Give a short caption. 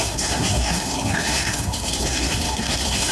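Water with dried lavender boiling in a stainless steel pot: faint, steady bubbling with small irregular pops.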